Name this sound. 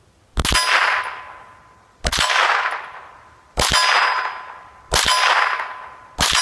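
rifle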